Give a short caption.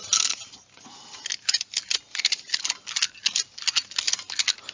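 Ratchet straps being worked by hand.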